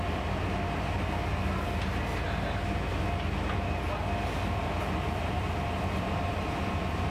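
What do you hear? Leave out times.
Meitetsu Airport Line electric train running.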